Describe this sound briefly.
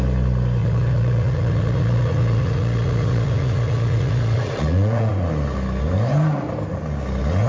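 Exhaust of a BMW M135i with a catless downpipe and a tune to about 400 hp, heard from behind the stationary car.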